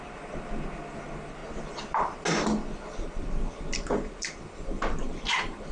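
A person eating croquetas with lime: a few short, sharp mouth clicks and chewing crunches, scattered irregularly with quiet between them.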